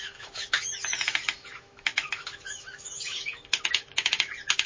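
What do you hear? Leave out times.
Runs of quick clicking from a hand tool turning bolts on the motorcycle's rear subframe, with a few short high chirps mixed in.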